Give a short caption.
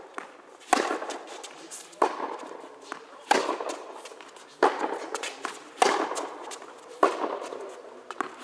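Tennis rally: racquets striking the ball.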